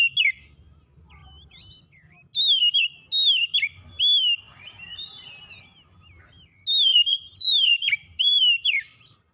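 Oriental magpie-robin (kacer) singing: loud phrases of clear whistled notes, each dipping and rising again in pitch. The phrases come in three bursts a few seconds apart, with fainter notes in between.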